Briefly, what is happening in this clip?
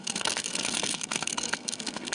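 Mountain bike being ridden hard over rough dirt singletrack, heard from the bike itself: a continuous, dense clatter of rattles and knocks from the frame, chain and camera mount, mixed with tyre and wind noise.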